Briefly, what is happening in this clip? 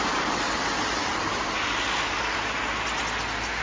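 Road traffic going past on wet, slushy streets.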